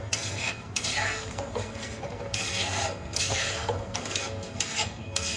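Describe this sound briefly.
Metal spatula stirring a thin, watery fish curry with potatoes in a metal kadai: repeated scraping, swishing strokes against the pan as the liquid sloshes.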